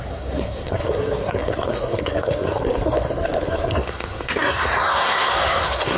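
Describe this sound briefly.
Jaggery water boiling in an earthen pot over a wood fire, with faint bubbling and small clicks.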